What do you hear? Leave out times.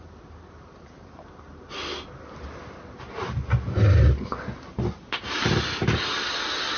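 Vaping on a MOSFET box mod with a dripping atomiser coiled at 0.18 ohms.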